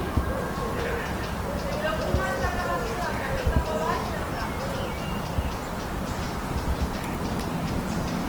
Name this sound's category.
Soundscapes > Nature